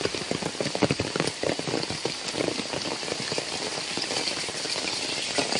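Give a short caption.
Heavy rain falling steadily on concrete ground and roofs.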